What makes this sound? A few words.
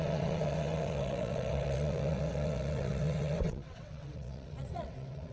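motor hum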